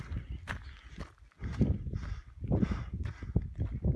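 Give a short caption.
A hiker's footsteps crunching up a rocky, gravelly mountain trail, one step after another.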